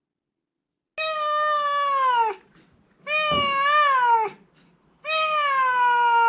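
Domestic cat meowing three times, long drawn-out meows of over a second each that slide down in pitch at the end.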